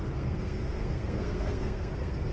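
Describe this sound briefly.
Car ferry's diesel engines running with a steady low drone as the ship manoeuvres at its berth.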